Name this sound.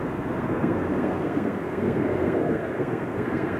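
jet engine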